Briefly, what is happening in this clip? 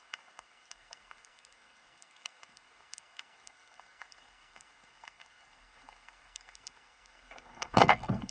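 Underwater.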